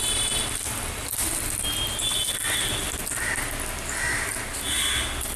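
Hand mixing rice and fried brinjal on a steel plate, with one sharp click about one and a half seconds in. From about halfway, a bird in the background gives a run of short calls repeating less than a second apart.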